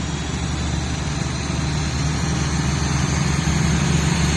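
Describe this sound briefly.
Two DB class 218 diesel-hydraulic locomotives with MTU 12-cylinder TB 11 engines pulling an InterCity train away from a stop.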